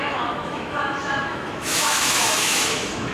Hamburg main station - listening to the trollley cases and passers-by. [I used Tascam DR-07 for recording]
18 June 2010, 18:00